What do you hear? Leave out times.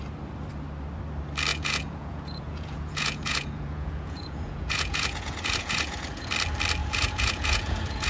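Camera shutters clicking, a few at a time.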